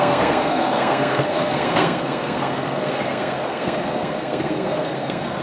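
Gauge 1 live-steam Shay geared locomotive running past hauling log wagons: a high hiss that stops suddenly about half a second in, then steady running noise of the wheels on the rails, with one sharp click about one and a half seconds in.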